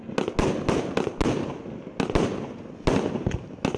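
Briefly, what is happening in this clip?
A 49-shot fireworks cake of 1.2-inch shells firing.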